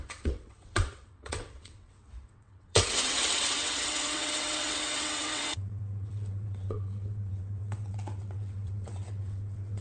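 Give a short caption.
A personal bullet-style blender grinding dry-roasted whole spices into masala powder.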